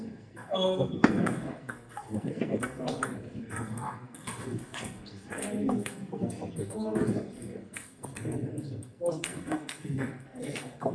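Table tennis balls clicking sharply and irregularly off bats and tables, with indistinct chatter of voices.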